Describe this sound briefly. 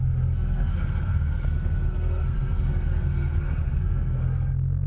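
A vehicle running with a steady low drone.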